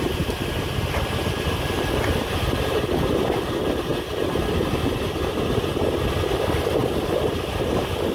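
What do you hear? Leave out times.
Steady running noise of a sailing ketch under way at sea, with a faint high tone held steady over it.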